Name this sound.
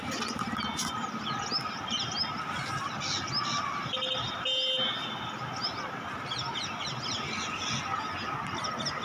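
birds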